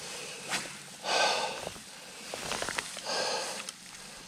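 A person breathing hard: three heavy breaths about two seconds apart, with a few light clicks between them.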